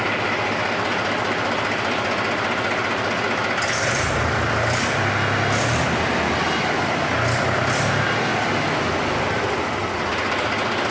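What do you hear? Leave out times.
Mahindra 265 DI three-cylinder diesel tractor engine running.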